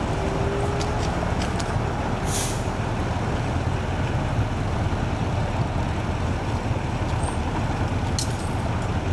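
Steady low rumble of idling heavy vehicles and road traffic, with a short hiss of air about two and a half seconds in.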